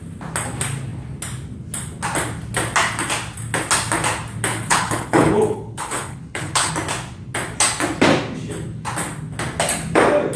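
Table tennis ball being hit in forehand practice: sharp clicks of the celluloid-type ball off the rubber paddle and the table top, in a quick steady rhythm of about two to three hits a second.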